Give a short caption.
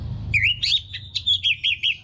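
Male orange-headed thrush singing.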